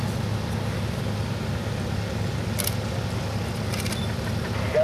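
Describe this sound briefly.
A steady, unchanging engine drone throughout.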